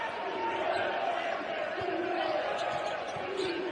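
Basketball arena background during play: a low crowd murmur with a few faint ball bounces on the hardwood court.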